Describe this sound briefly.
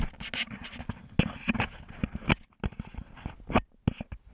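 Rustling, scraping and irregular bumps of fabric and gear rubbing and knocking against a moving camera's microphone.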